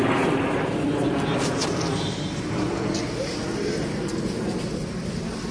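Loud, steady street noise: many voices of a crowd talking at once over a rumble of traffic.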